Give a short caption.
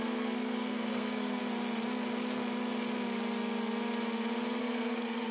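V-tail RC model plane's motor and propeller, heard from the onboard camera, running in a steady drone over a hiss during flight.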